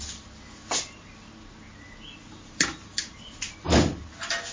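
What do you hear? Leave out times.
Hands handling and twisting insulated wires on a laser-cutter control panel: irregular small clicks, taps and rustles.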